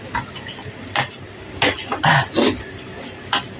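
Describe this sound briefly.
Eating by hand: fingers scraping and picking rice off a plate, with small clicks against it, and chewing and lip-smacking mouth noises.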